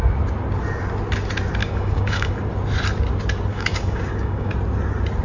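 The crumbling old rubber tire of a Xiaomi Roborock robot vacuum wheel is being scraped and picked off its plastic wheel with a small metal blade and fingers: faint, irregular scratching and crackling. The tire has disintegrated and gone sticky.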